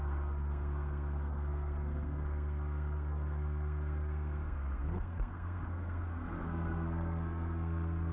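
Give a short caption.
Mazda Roadster's four-cylinder engine heard through its exhaust, running steadily at low revs under light throttle.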